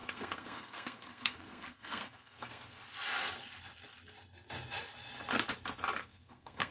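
Plastic noodle packet crinkling and rustling in the hands as the dried noodle cake is taken out, with scattered sharp clicks and crackles, thickest near the end.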